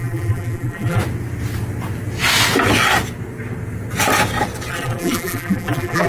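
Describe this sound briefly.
Wooden drawers of a bandsaw box sliding and knocking as the box is handled.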